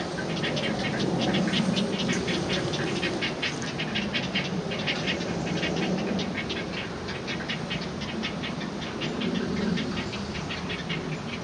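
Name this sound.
heron chicks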